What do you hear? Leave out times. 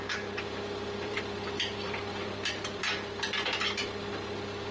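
Hammer blows on the steel frame of a sprayer boom, struck in quick runs of several blows with pauses between. A steady machine hum runs underneath.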